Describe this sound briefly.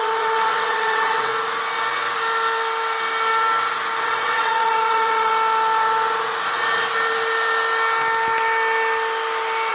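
Plunge router working as a CNC spindle, running at high speed with a steady high whine while it carves a pattern into a pine board. A lower hum comes and goes in short spells.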